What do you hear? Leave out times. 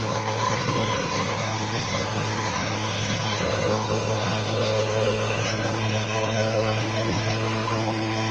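Massey Ferguson 375 tractor's diesel engine running steadily under load, driving a PTO-powered wheat straw chopper that cuts stubble into chaff and blows it through its spout. A steady hum with a high whine on top, unchanging throughout.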